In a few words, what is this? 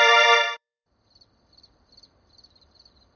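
crickets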